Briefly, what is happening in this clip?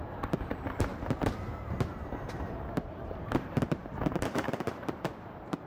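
Fireworks display: aerial shells bursting in rapid, overlapping bangs with crackling.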